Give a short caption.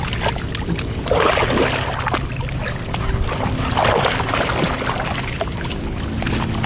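Pond water sloshing and splashing as a yellow Labrador and its puppies wade and paddle in the shallows.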